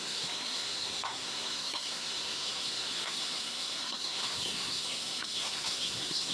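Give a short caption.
Home cooking over a wood fire: a steady hiss of boiling water and cooking under a constant high-pitched drone.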